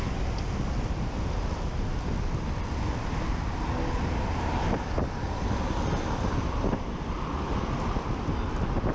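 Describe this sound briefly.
Steady city road traffic heard from a moving bicycle, with cars and buses passing close by and a heavy low rumble throughout.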